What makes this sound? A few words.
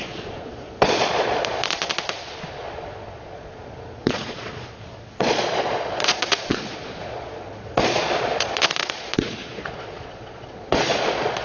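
fireworks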